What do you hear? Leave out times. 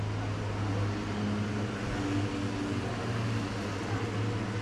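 Steady low engine hum of motor traffic on a wet street, over the hiss of rain and tyres on the wet road.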